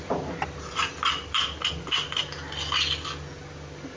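A plastic spoon scraping and knocking in a stone mortar, a quick run of short clicks, as crushed cumin, pepper and garlic paste is scooped out. A low steady hum runs underneath.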